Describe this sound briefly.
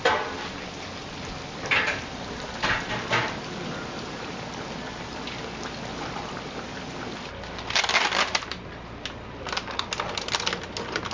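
Breaded pork cutlets sizzling in the oil of a deep fryer, with a few sharp ticks.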